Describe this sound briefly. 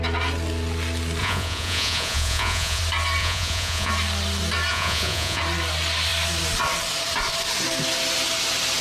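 Shaved steak sizzling on a flat-top griddle, with metal spatulas scraping and clacking against the steel plate as the meat is chopped and turned.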